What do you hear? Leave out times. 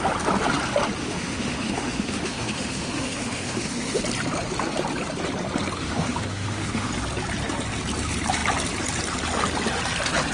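Water trickling and splashing steadily, with many small irregular clicks and splashes through it.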